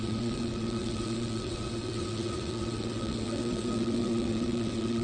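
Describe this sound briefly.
Hydraulic scrap metal baler's power unit running steadily: an electric motor and pump give a constant hum with a couple of steady whining tones that hold their pitch.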